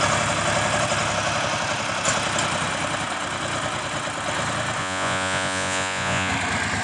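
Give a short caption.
Diesel engine of a JCB 3DX backhoe loader running under working load, its note rising and falling as it loads earth into a tractor trolley.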